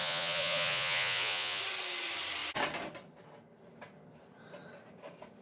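Angle grinder grinding bare steel on a tractor cab door panel, starting abruptly and cutting out about two and a half seconds in. After it stops, a few light knocks as the metal panel is handled.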